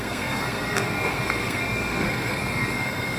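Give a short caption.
Steady droning hum of a grocery store's background machinery.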